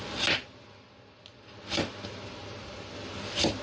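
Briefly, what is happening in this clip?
Chinese cleaver cutting a carrot into sticks on a plastic cutting board.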